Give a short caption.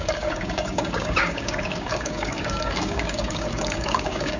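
Tiered metal garden water fountain trickling steadily.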